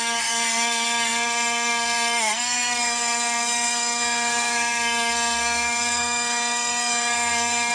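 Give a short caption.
Cordless rotary tool spinning a carbon steel wire wheel brush against a penny, scrubbing oxidation off the copper. Its motor gives a steady whine.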